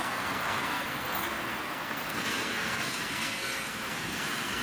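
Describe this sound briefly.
Steady city road traffic: a double-decker bus and cars driving past, a continuous hum of engines and tyres.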